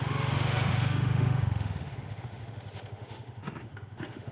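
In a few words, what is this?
vehicle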